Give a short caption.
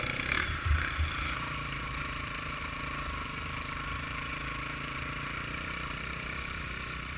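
Off-road motorbike engine running and revving, the note rising and falling with the throttle, as heard from a helmet-mounted camera on the riding bike. A few knocks and clatter from the bike going over rough ground.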